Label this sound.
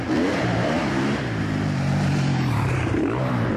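motocross bike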